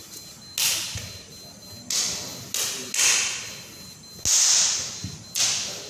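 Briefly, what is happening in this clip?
A series of about seven sharp slaps from a silat practitioner's strikes and steps, irregularly spaced, each trailing off briefly.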